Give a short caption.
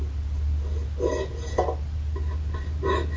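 Screwdriver tip scratching a marking line into a piece of scrap sheet steel: a handful of short, faint metal-on-metal scrapes with a slight ring, over a low steady hum.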